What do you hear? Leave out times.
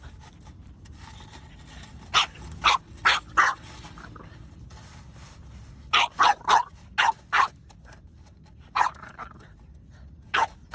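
French bulldog barking in play at a push broom, in quick runs of two to five short sharp barks.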